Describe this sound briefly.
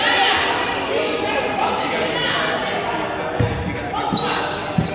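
Basketball game sounds echoing in a school gym: a ball dribbling on the hardwood floor, sneakers squeaking and spectators talking.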